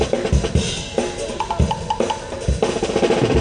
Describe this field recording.
Street artist drummers in Central Park near the bandstand. Recorded with a Sound devices Mix Pre 3 and 2 Beyer lavaliers.